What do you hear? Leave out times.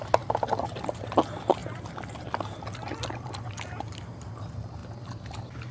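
Boxer mother licking a newborn puppy and its wet birth sac.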